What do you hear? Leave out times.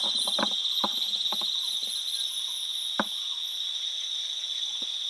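A steady, high-pitched drone of forest insects runs throughout.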